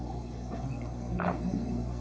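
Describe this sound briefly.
A person drinking water from a plastic bottle.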